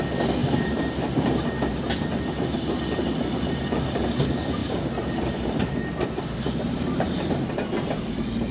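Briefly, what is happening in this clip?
Bulldozer tearing up asphalt: its diesel engine runs steadily under a continuous dense clatter, with a few sharper knocks.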